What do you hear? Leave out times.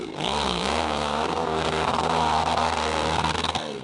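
Dirt bike engine revving hard under load on a steep hill climb, its pitch rising and falling again and again as the throttle is worked, with a buzzy, chainsaw-like note.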